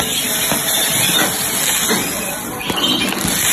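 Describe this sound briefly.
Dry granular canary egg-food mix pouring into a plastic tray: a steady hiss.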